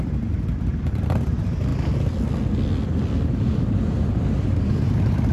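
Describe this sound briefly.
Several ATV and side-by-side engines running close by, a dense continuous rumble.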